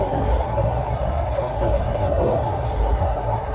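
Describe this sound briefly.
Trans-Siberian Railway passenger train running at speed, heard from inside the carriage.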